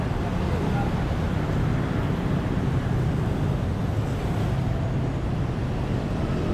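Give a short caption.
Steady road traffic from cars and motorbikes passing on a busy multi-lane city street.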